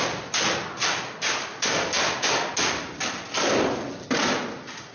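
Steel shovel scraping and chopping into a heap of wet cement mix on a concrete floor, as it is mixed by hand: a quick run of sharp scrapes, about three a second, that thins out near the end.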